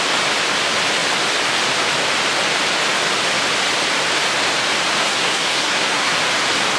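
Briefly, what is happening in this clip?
Steady rush of river white water from a nearby waterfall, an even roar without a break.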